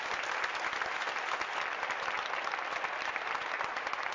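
Stadium crowd applauding steadily, many hands clapping at once.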